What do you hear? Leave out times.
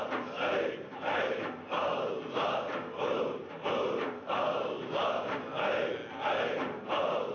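A large group of men chanting dhikr in unison.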